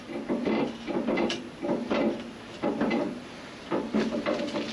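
A car lift lowering a Jeep Renegade, with a series of creaks and clunks coming roughly every half second to a second as it goes down.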